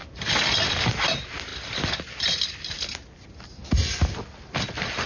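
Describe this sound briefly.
Segmented campfire cooking tripod being assembled: its pieces clinking, rattling and knocking together in irregular bursts.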